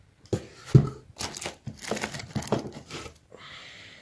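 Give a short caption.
Bubble wrap crinkling and rustling in irregular bursts as hands dig through a box of wrapped toy cars.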